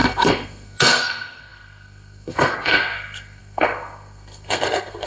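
Hammer blows on a punch knocking out the breaking point at the centre of a black plastic damper gear: several sharp strikes, the loudest about half a second in with a short metallic ring. Near the end, tools are set down on the workbench and parts are handled with light clattering.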